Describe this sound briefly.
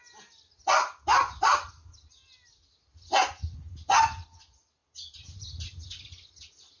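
Eurasian tree sparrows chirping faintly.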